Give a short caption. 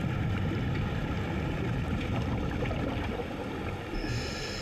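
Scuba breathing through a regulator, heard underwater.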